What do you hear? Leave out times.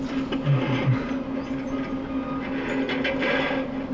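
A steady, even low hum from running equipment, with scattered rustling and handling noises and a few faint murmured voices.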